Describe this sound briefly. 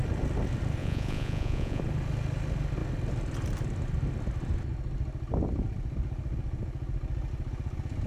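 Motorcycle engine running steadily while the bike is ridden along the road.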